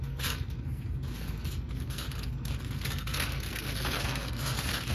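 Sheet of aluminium foil crinkling and rustling in gloved hands as it is folded around a section of bleach-painted hair, over a steady low hum.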